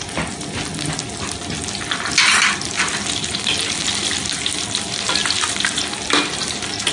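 Battered pieces deep-frying in hot oil in a large wok for their second fry, the stage that crisps the coating: a steady crackling sizzle, stirred with a metal skimmer. A brief louder burst of sizzling comes about two and a half seconds in, and a single sharp knock about six seconds in.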